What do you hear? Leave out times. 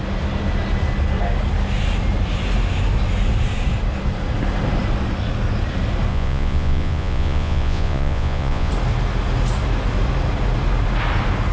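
Steady low rumble of a road tourist train (a tractor-pulled City Train) running through the streets, heard from on board.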